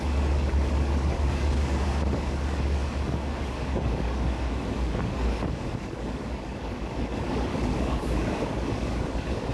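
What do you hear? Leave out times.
Train carriage running at speed through a tunnel, heard at an open window: a loud steady rush of wheels on rail and wind.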